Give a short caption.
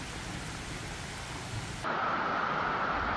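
Steady rain falling together with a swollen, muddy river rushing over rocks.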